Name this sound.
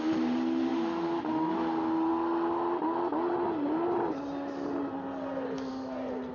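drag motorcycle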